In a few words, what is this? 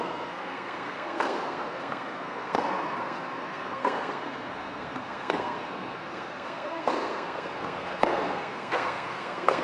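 tennis ball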